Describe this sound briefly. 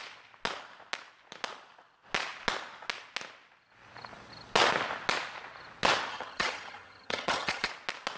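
Aerial fireworks going off in quick succession.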